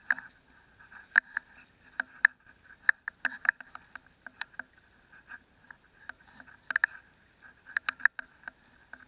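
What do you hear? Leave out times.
A fishing net being hauled in and picked clear by hand on a boat.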